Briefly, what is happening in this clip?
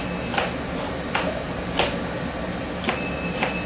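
Scalloped kitchen knife slicing bell peppers on a plastic cutting board.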